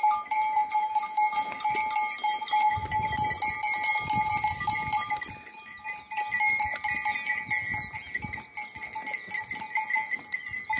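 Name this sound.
animal bell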